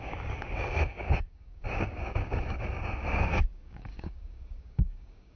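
Two long bursts of scraping noise, then a single sharp knock near the end.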